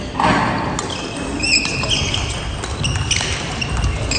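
Badminton players' court shoes squeaking on a wooden gym floor, with a few sharp racket strikes on a shuttlecock.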